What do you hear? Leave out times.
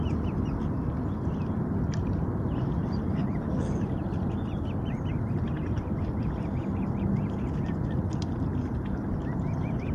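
Mute swan cygnets peeping in several runs of short, quick, high calls while the family feeds on seed, over a steady low background rumble, with a few sharp clicks.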